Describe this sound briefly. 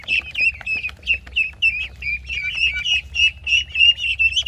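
A group of ducklings peeping insistently.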